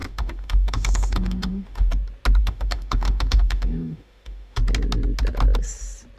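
Typing on a computer keyboard: bursts of quick keystrokes with short pauses between words.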